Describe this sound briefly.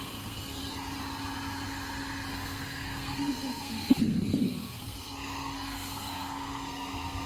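Small handheld hair dryer running.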